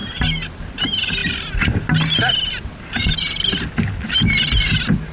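Seabirds crying: a run of harsh, wavering calls, about one a second, with a few dull knocks in between.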